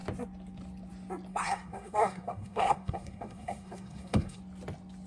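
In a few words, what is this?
puppy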